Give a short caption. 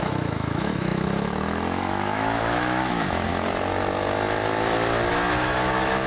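Motorcycle with an aftermarket USA Racing exhaust accelerating through the gears.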